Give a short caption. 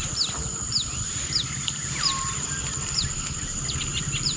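Marsh ambience.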